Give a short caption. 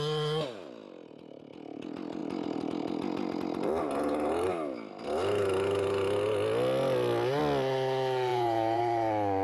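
Stihl MS461, a 76.5 cc two-stroke pro chainsaw with a skip-tooth chain, rip-cutting (noodling) lengthwise along the grain of a fresh sycamore slab.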